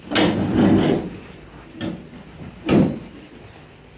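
Metal-legged chairs being moved and set down on a stage. There is a drawn-out clatter starting about a third of a second in, a light knock at about two seconds, and a sharper knock near three seconds.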